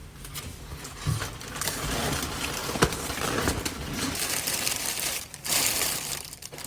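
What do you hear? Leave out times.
Thin plastic packaging on bagged salad greens crinkling and rustling as it is handled and unpacked, starting after a short silent gap.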